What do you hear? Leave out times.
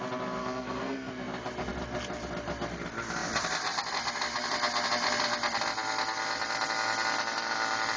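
Snowmobile engine running under way while towing a drag groomer over the trail.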